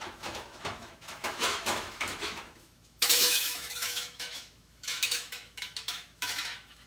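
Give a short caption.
Metal pan and wire rack clattering and clanking as they are handled, in irregular knocks.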